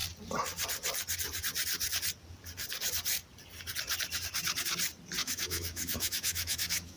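A stiff-bristled brush scrubbing a small lead figurine of Nossa Senhora Aparecida to clean off soil, in quick back-and-forth strokes. The scrubbing comes in bursts with short pauses, three times.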